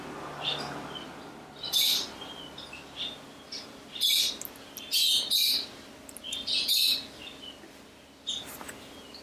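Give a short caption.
Birds chirping: about eight short, high chirps, spaced irregularly, over a faint steady hum.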